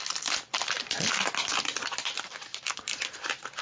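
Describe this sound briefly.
Foil Pokémon booster pack wrapper crinkling and being torn open by hand, a dense irregular crackle throughout.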